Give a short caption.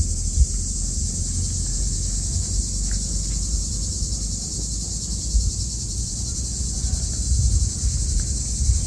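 A steady, high-pitched chorus of insects going on without a break.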